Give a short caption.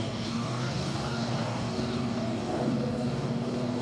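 Classic cars and a hot rod driving slowly past one after another, their engines running at a low idle with a steady low drone that shifts in pitch as each car goes by.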